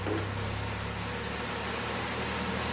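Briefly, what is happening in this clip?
Steady low machine hum with an even hiss, such as a running shop fan or heater.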